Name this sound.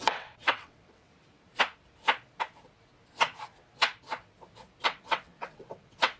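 knife chopping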